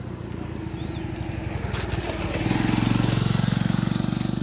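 Motorcycle engine passing close by, getting louder to a peak about three seconds in, then fading as it rides away.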